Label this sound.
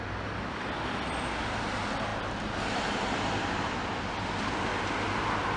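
road traffic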